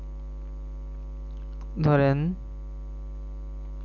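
Steady electrical mains hum, a low buzz with many evenly spaced overtones, running under the recording. A man speaks one short word about two seconds in.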